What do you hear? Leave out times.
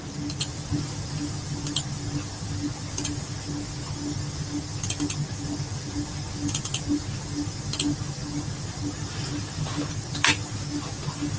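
Computer mouse clicking now and then.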